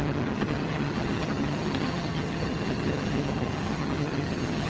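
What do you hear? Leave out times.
Freight train of intermodal well cars rolling through a curve: a steady rumble of wheels on rail.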